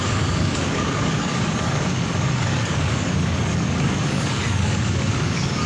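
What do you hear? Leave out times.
Honda CB125 motorcycle engine running with a steady drone at low speed while filtering through slow traffic, with surrounding road traffic noise.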